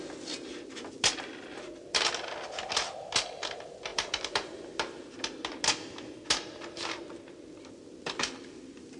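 Footsteps and small knocks on a metal spiral staircase: a run of uneven sharp clicks, several a second, over a steady low hum.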